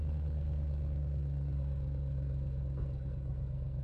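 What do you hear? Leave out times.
A 2006 GMC Sierra 1500's Vortec engine idles steadily through a newly fitted Flowmaster Super 10 muffler with a turndown tip, heard from underneath the truck.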